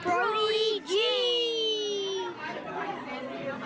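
Young children's voices talking and calling out, high-pitched, with one long drawn-out call that slowly falls in pitch about a second in.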